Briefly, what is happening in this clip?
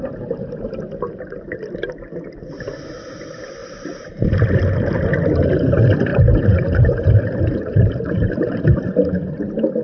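Scuba diver breathing through a regulator underwater.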